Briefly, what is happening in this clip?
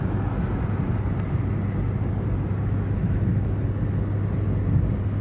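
Steady engine and road noise heard from inside a vehicle cabin at motorway speed.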